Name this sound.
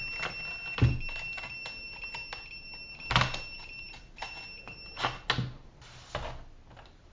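voltage tester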